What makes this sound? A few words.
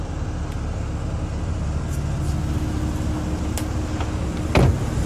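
car door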